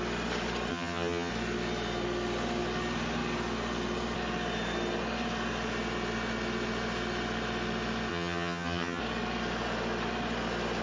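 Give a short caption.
Kubota L4701 tractor's four-cylinder diesel engine running steadily as the tractor drives and back-drags loose soil with its grapple. The engine note holds almost constant, with only slight changes in pitch.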